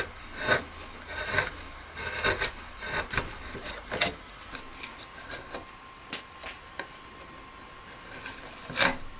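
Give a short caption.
Hand chisels and a gouge paring and slicing the wood of an old bed frame: a quick, irregular run of short scraping cuts.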